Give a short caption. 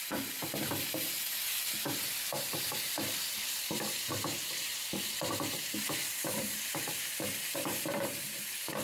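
Shrimp and broccoli sizzling in a frying pan with a steady hiss, while a wooden spatula scrapes and knocks against the pan in quick runs of strokes.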